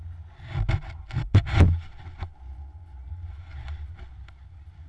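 Wind rumbling on the camera microphone, with a cluster of loud knocks and scrapes about one to two seconds in and a lighter one near four seconds.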